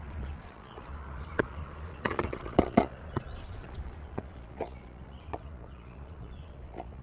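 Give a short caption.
Skateboard rolling on concrete: a steady low wheel rumble with irregular sharp clacks.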